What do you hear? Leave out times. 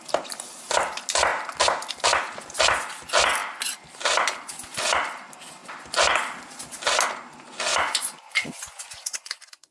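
A knife chopping on a cutting board.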